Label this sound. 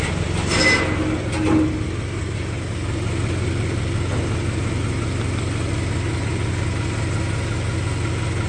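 truck engine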